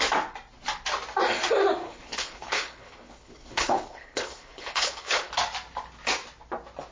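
An irregular string of sharp plastic clicks and knocks from toy Nerf blasters being handled and worked.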